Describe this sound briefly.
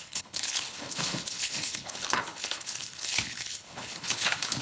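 Plastic toy wrappers being crumpled and squeezed by hand.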